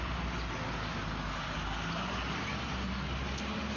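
A motor vehicle's engine running steadily close by, a low, even hum with no revving.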